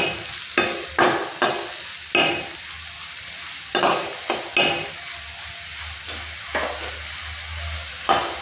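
Metal ladle scraping and tapping around a steel kadhai while small pieces of wheat-flour dough are stirred and fried in ghee until golden brown, with a faint steady sizzle underneath. About a dozen irregular scrapes, fewer in a stretch past the middle.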